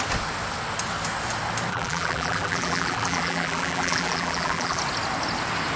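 Steady outdoor background: an even hiss with a low hum that swells slightly in the middle, and a quick run of faint high chirps partway through.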